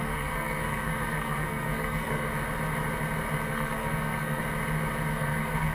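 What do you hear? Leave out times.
Helicopter's engine and rotor running steadily on the ground, with a constant hum and whine and no change in pitch. It is heard close up, from a camera mounted on the fuselage.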